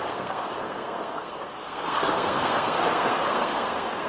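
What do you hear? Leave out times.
Small waves breaking and washing up a sandy beach.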